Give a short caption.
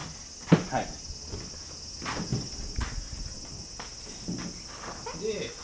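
A steady, high-pitched chorus of insects chirring.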